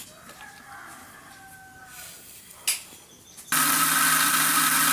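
A click, then an electric mixer-grinder (mixie) is switched on about two-thirds of the way in and runs at a steady speed, blending fruit, boiled carrot and frozen milk pieces in its jar. Before it starts, a faint drawn-out call can be heard in the background.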